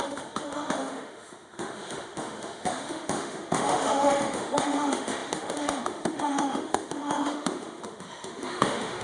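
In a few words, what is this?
speech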